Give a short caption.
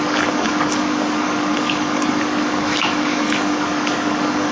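A person chewing and eating black preserved duck eggs (century eggs): a few short wet mouth clicks and smacks.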